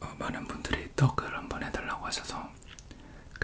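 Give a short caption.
A man whispering in Korean close to the microphone, in short phrases with brief pauses between them.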